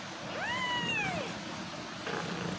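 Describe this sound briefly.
Newborn kittens mewing.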